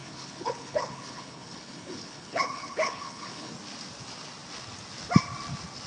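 A dog barking: five short barks, two quick pairs and then a single louder bark, with pauses between.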